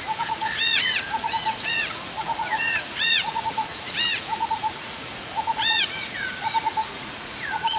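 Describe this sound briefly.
Outdoor nature ambience.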